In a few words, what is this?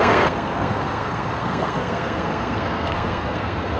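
jet airliner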